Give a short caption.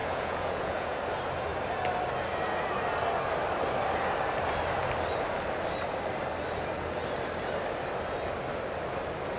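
Steady murmur of a ballpark crowd.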